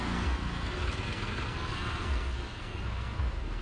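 Auto-rickshaw (tuk-tuk) engine running close by in street traffic, a steady low rumble with uneven pulses.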